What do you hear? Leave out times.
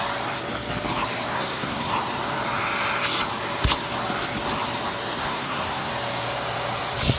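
Vacuum cleaner running steadily with a constant motor whine while its brush nozzle sucks at a tub of dryer lint and grit.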